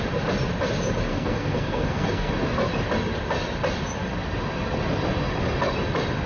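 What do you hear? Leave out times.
Empty coal hopper cars rolling slowly by on steel wheels: a steady rumble and rattle of wheels on rail with irregular clicks and clacks, and a thin steady squeal above it.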